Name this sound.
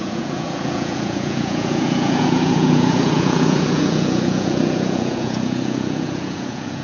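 engine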